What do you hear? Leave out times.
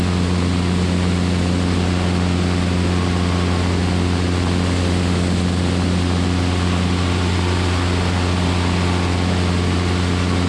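Super Decathlon's four-cylinder Lycoming engine and propeller running at steady power, a constant even drone heard from inside the cockpit.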